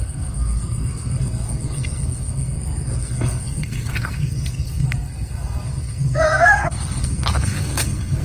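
A chicken calls once, a short pitched call about six seconds in, over a steady low hum with a few faint clicks.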